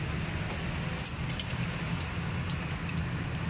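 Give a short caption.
Small metallic clicks and clinks from a feeler gauge and tools working the valve rocker arms of a Suzuki Alto 1000cc engine during a tappet clearance check, over a steady low vehicle rumble.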